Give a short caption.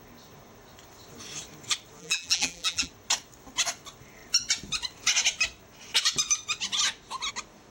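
Two ferrets squeaking while they wrestle in a laundry hamper.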